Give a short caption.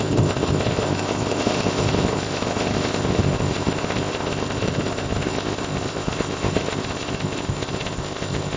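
Embroidery machine running steadily as it sews a satin stitch.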